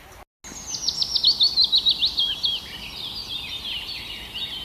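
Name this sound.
birds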